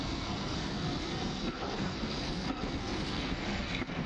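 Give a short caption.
Passenger coaches of a steam-hauled train rolling past close by, their wheels rumbling and clattering steadily over the rails.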